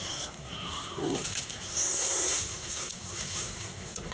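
Close-up chewing of crisp star gooseberries: a few short wet crunching bursts and sharp mouth clicks.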